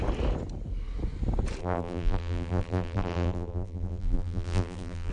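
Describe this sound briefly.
Wind buffeting a handlebar-mounted action camera's microphone as a mountain bike runs fast down a dirt trail, over the rumble of knobby tyres and a constant clatter of the bike's frame and parts over bumps.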